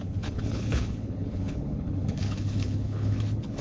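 Car engine idling, a steady low hum heard inside the cabin, with a few light taps and rustles as plastic mailer packages are handled.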